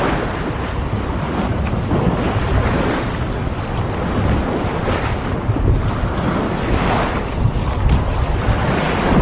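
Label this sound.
ocean waves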